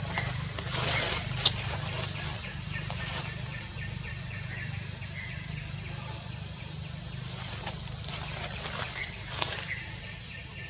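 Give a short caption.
Steady high-pitched drone of insects in the forest canopy.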